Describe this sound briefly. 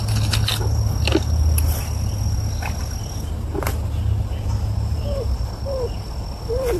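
Fishing reel clicking irregularly as it is worked, over a steady high-pitched insect drone and a low wind rumble on the microphone.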